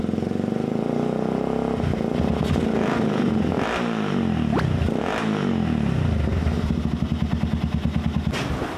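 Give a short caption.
Yamaha Serow 225's air-cooled single-cylinder four-stroke engine running just after being started, its revs rising and falling a few times with throttle blips. It runs without trouble.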